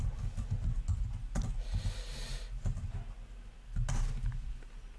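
Typing on a computer keyboard: a run of quick keystrokes, with one louder key press about four seconds in.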